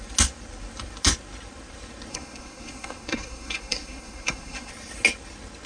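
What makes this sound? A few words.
plastic shield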